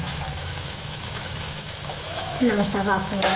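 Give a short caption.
Okra pieces sizzling steadily in hot oil in an aluminium pan, stirred now and then with a steel spoon; the okra is about half cooked.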